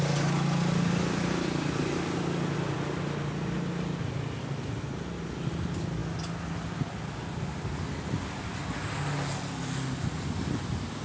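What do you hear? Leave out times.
Road traffic running past, a steady low engine hum.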